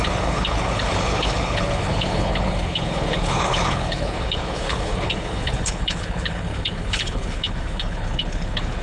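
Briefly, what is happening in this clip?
Semi truck's diesel engine running at low speed, heard from inside the cab while the rig is manoeuvred back into a trailer slot, with a steady, evenly spaced ticking throughout.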